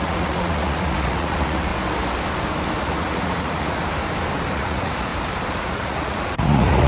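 Steady rush of a shallow, fast river running over rocks. Near the end it cuts off suddenly and gives way to a louder rush with a steady low hum.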